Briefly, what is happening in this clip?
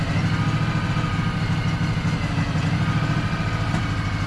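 Honda 16.5 engine of a Craftsman DLT3000 lawn tractor running unevenly, its speed dipping and recovering in waves.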